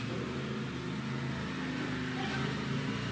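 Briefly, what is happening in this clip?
A motor vehicle engine running, slowly getting louder.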